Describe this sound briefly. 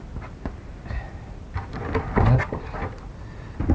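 Cardboard box pieces being lifted and slid away from around a model crawler: irregular scraping, rubbing and knocking of cardboard.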